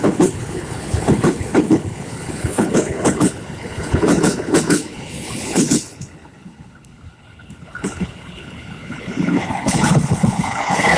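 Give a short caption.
KRL Commuter Line electric multiple-unit train approaching and passing close by, its wheels clattering over the rail joints in a repeating rhythm.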